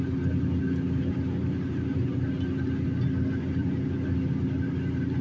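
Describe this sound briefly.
Steady low rumbling hum at a kitchen stove while a pan of chicken stew steams, with a few steady tones in it and no change throughout.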